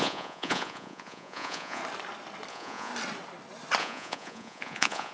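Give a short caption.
Inline hockey play on an asphalt rink: inline skate wheels rolling, with several sharp clacks of hockey sticks striking the ball and the pavement, and players and spectators calling out in the background.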